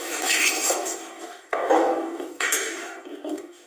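Metal cutlery clinking and scraping against ceramic plates and bowls as food is served, with a few sharper clinks, the loudest about two seconds in.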